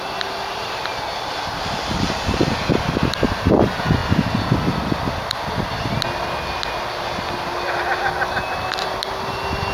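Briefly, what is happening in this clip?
Electric motor and propeller of an E-flite Carbon-Z model plane flying overhead: a steady whine that glides up and down in pitch as the plane manoeuvres and passes.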